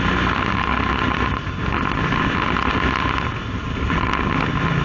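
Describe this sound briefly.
Bandolero race car's Briggs & Stratton V-twin engine running, heard from inside the cockpit, with an uneven, fluctuating level.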